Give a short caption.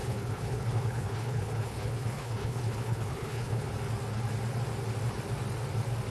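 Kitchen exhaust fan running steadily, a low motor hum under a steady hiss.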